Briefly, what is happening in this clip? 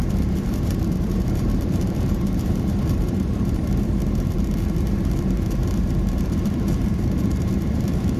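Boeing 767 jet engines at takeoff power heard from inside the cabin during the takeoff roll and climb-out: a loud, steady deep rumble with a faint whine above it.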